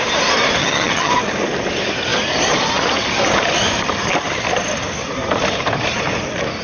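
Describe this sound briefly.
Radio-controlled monster trucks racing side by side on concrete: their motors whine over the sound of the tyres, with a few sharp knocks.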